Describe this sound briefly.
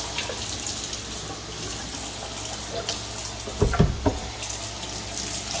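Kitchen faucet running into a stainless steel sink, the stream splashing over a hand held beneath it as the water flow is checked.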